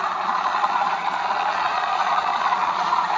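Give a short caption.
Model railway freight train of Hornby tank wagons running along the layout track. It makes a continuous mechanical running noise that rises and falls a little in loudness as it goes round.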